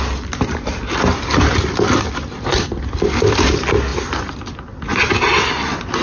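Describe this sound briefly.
Cardboard shipping box and packing tape being torn open by hand.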